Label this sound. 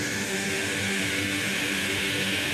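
fan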